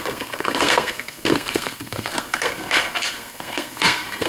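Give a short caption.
Trading-card pack wrappers crinkling and tearing as packs are ripped open by hand, with irregular sharp crackles and the cards being handled.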